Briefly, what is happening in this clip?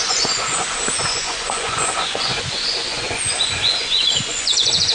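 Birds chirping.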